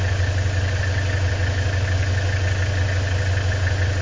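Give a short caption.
Off-road vehicle's engine idling steadily while the vehicle stands still, heard from inside the cab.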